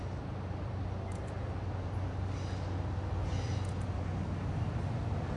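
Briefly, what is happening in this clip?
Diesel passenger locomotive approaching and passing, its engine rumbling low and growing louder.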